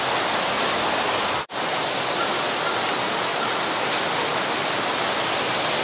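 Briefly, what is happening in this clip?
Steady rushing of a clear stream running over shoals and rapids, an even wash of water noise broken by a few brief dropouts.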